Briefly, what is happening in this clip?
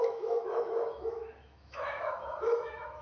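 A dog barking and yipping repeatedly in short calls.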